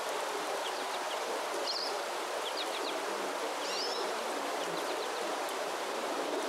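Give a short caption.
Forest nature ambience.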